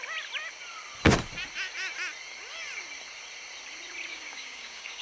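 A single deep thump about a second in, followed by quick high bird chirps over a faint, steady background of jungle ambience.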